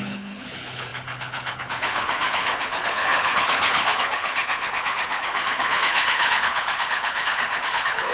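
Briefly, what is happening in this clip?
A rushing noise with a fast rhythmic clatter.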